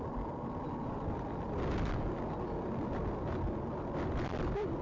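Steady road and engine noise of a moving car as picked up by a dashcam, with a few brief knocks, the loudest about two seconds in.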